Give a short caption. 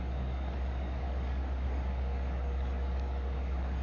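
Long Island Rail Road diesel locomotive running with a steady, loud low drone.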